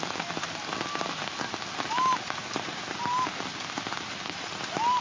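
Heavy rain falling on the ground and leaves, with close drips. Over it a baby macaque gives four short, arching cries, about a second apart.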